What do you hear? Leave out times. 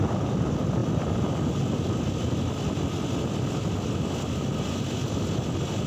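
Steady engine and road noise of an open motor vehicle travelling at speed, heard from on board, with a faint steady whine above the drone.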